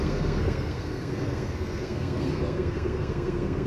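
A boat's diesel engine running steadily: a constant low rumble.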